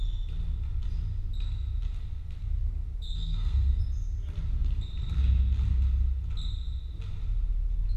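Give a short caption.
Basketballs bouncing on a sports hall's wooden floor during play, with short high shoe squeaks and echo from the large hall, over a steady low rumble.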